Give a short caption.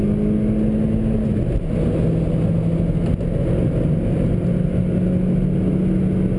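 Vauxhall Corsa VXR's 1.6-litre turbocharged four-cylinder engine, heard from inside the cabin over road and tyre noise, pulling hard.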